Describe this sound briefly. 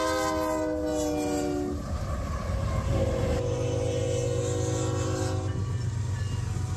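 Diesel freight locomotive sounding its multi-note air horn in three long blasts over the steady low rumble of the locomotive and train.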